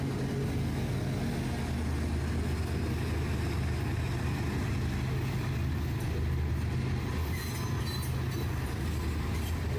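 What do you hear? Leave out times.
Freight train passing close by.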